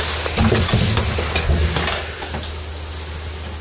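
A wooden cabin door being opened by its handle, with a few light clicks and knocks, over a low steady hum.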